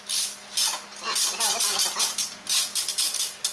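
Metal rattling and scraping in a run of short irregular strikes as the stock exhaust pipe of a small 150cc motorcycle is wiggled loose from its mounting and pulled off.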